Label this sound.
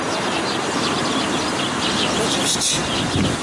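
birds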